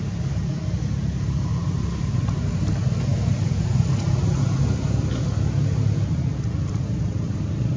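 Steady outdoor background noise: a constant low rumble with an even hiss above it and a few faint ticks.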